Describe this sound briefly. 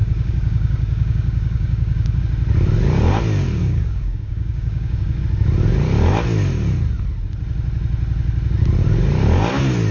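Suzuki SV650X's 645 cc V-twin engine with a GPD slip-on exhaust idling steadily in neutral.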